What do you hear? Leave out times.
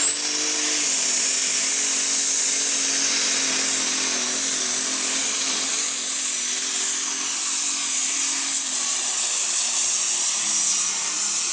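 Modified pulling tractor's engine launching at full throttle and running flat out as it drags a weight-transfer sled down the track.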